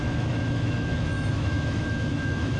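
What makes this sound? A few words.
train horn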